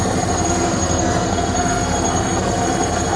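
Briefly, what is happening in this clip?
Whirlpool FL 5065 front-loading washing machine in its spin cycle, drum spinning with snow inside: a steady motor and drum hum with several held tones.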